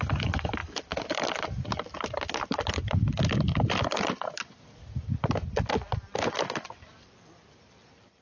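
Close, irregular rustling and clicking handling noise with a few dull thumps, stopping about seven seconds in.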